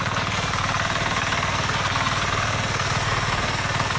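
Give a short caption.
Diesel engine of a dual rotary power weeder running steadily and loudly, with a fast, even chug.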